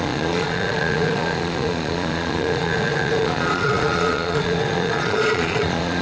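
Electric motor spinning an abrasive disc on its spindle, with a steady hum. From about halfway through, the wooden carving is held against the disc for roughly two seconds, adding a rough sanding noise over the hum.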